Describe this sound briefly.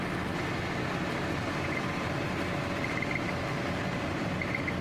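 Vögele asphalt paver running steadily while it lays asphalt, its diesel engine and feed machinery making a dense, even noise with a thin high whine coming and going.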